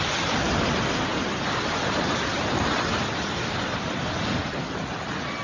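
A multi-storey concrete apartment building collapsing in an earthquake: a loud, continuous crashing rumble of falling concrete that begins just before and slowly dies away.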